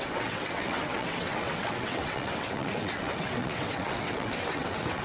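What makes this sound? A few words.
steam locomotive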